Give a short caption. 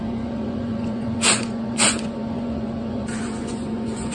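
A cloth rubbing and wiping over a board, in a few short swishes.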